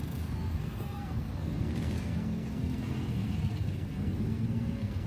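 Steady low rumble of street traffic, with the engines of a passenger jeepney and motorcycles passing close.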